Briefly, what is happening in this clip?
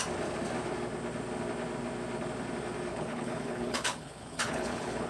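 A few metal clanks from a steel frame being handled.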